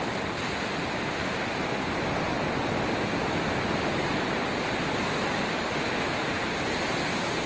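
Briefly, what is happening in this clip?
Ocean surf breaking on a sandy beach.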